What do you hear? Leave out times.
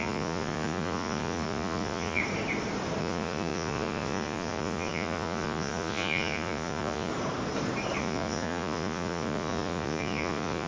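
Steady high-pitched insect chorus.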